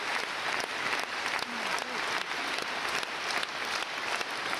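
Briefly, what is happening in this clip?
Large theatre audience applauding at a curtain call.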